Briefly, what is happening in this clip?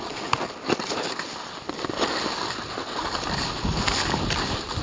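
Skis hissing and scraping over firm snow on a downhill run, with many irregular crackles and knocks.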